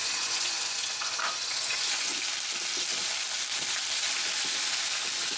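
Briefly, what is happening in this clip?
Marinated chicken breast pieces sizzling in hot oil in a non-stick frying pan as they go in, stirred with a wooden spatula: a steady frying hiss with faint spatula ticks.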